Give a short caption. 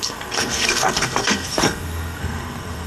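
A sheet of printer paper rustling and crackling as it is handled.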